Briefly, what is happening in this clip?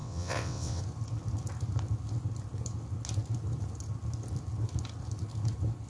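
Fire crackling in a stove's firebox around burning bundles of Thursday salt: scattered sharp pops and ticks over a low steady rumble.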